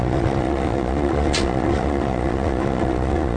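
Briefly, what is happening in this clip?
Class 66 diesel locomotive heard from inside its cab on the move: the EMD two-stroke V12 engine and running gear make a steady drone and rumble, with a few sharp clicks and knocks.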